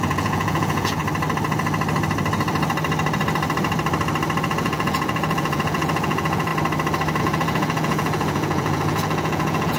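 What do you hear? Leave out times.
Combine harvester running as it cuts paddy: a steady engine drone with the hum of its cutting and threshing machinery.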